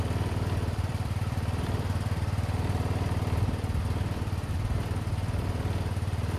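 Yamaha Mio MXi 125 fuel-injected single-cylinder scooter engine running steadily at idle, with the slow idle return the owner is trying to cure; it cuts off near the end.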